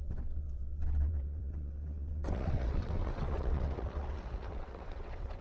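A steady low engine rumble. About two seconds in it gives way suddenly to the louder rushing noise of a vehicle driving down a rough dirt track.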